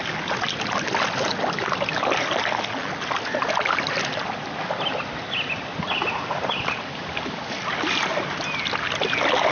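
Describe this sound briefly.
Double-bladed canoe paddle dipping and pulling through river water in steady strokes, with splashing and water running off the blades.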